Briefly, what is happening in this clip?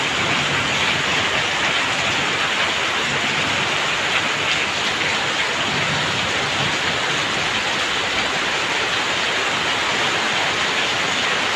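Heavy downpour: dense, steady rain on a clay-tiled roof, with water pouring off the eaves in streams and splashing onto the wet ground below.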